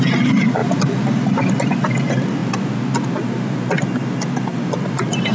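Computer keyboard keys clicking in an irregular run of single keystrokes as a password is typed.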